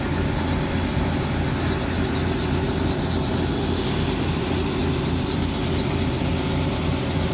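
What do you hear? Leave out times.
Robinson R44 helicopter's piston engine and rotor running at ground idle: a steady low drone with a fast, even pulse.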